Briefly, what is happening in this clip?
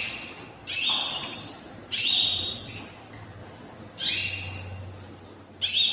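Canaries calling.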